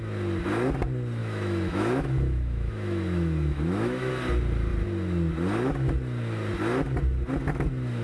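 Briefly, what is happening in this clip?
Volkswagen Scirocco's engine through a Milltek aftermarket exhaust, revved repeatedly at a standstill: quick throttle blips that rise and fall in pitch, with idle between.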